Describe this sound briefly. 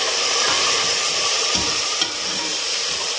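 Chopped tomatoes sizzling in hot oil and onions in an aluminium pot, with a ladle knocking and scraping as they are stirred.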